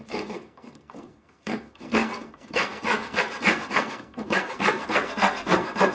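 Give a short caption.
Veritas 14 TPI rip-pattern backsaw crosscutting a 3/4-inch vertical-grain fir board.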